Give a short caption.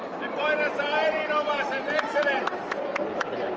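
Dogs barking and yipping over the steady chatter of a large crowd.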